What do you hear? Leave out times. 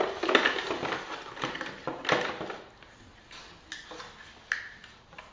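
Kennel parts being handled.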